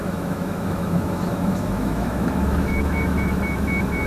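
Converted ambulance truck driving, its engine and road noise heard from inside the cab. The low rumble gets heavier a little past halfway. Near the end a steady high beeping starts, about three beeps a second.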